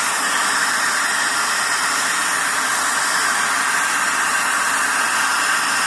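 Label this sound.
machine noise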